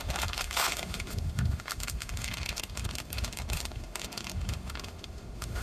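Small plastic parts bag crinkling and crackling as it is handled and torn open by hand, with one louder crackle just under a second in.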